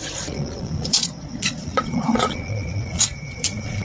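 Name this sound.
water pouring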